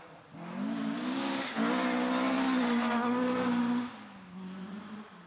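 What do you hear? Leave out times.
Rally cars passing at speed on a gravel stage, three loud passes one after another, engines revving hard with the pitch rising and falling.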